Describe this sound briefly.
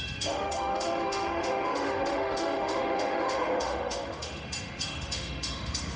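Mechanical railroad crossing bells ringing in a fast, even beat.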